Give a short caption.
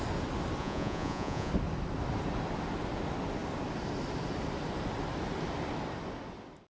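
Boeing 777 jet engines heard from the ground as the airliner climbs away after takeoff.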